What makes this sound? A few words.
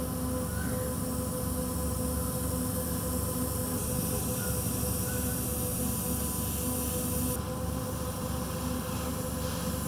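airbrush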